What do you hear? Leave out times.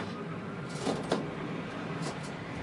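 Tatra T3S tram heard from inside the driver's cab as it rolls along the track.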